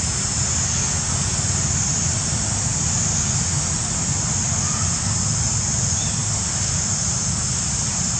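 Steady outdoor background noise: an even high hiss over a low rumble, with no sound from the monkey.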